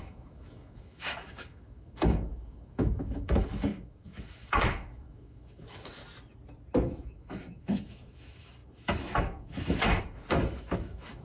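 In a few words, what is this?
wooden boards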